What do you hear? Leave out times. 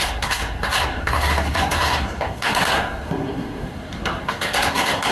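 Work at a welded seam on galvanized sheet metal: two spells of irregular metallic crackling and scratching.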